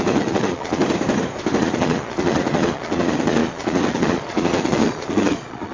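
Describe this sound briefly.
Express train's electric locomotive sounding its horn in long blasts; the pitch drops as it passes at speed.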